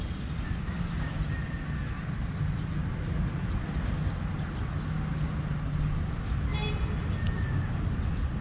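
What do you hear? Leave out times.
Outdoor garden ambience: a steady low rumble.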